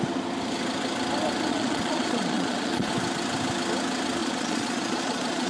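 Steady hum of an idling engine, with one short knock about two and a half seconds in.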